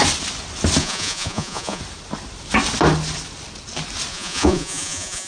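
A blue-and-gold macaw making a few short, harsh calls, about four in all, the loudest about two and a half seconds in.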